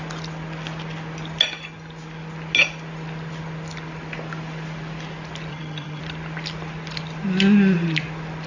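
Metal knife and fork clinking and scraping on a ceramic plate while cutting baked salmon, with two sharp clinks about one and a half and two and a half seconds in. Near the end a short hummed voice sound.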